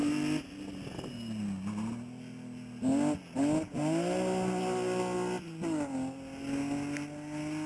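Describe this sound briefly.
Rally car engine driven hard past the spectators. Its note climbs at high revs with several quick breaks at gear changes, dips and rises again.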